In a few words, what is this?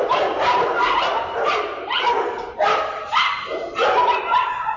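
dog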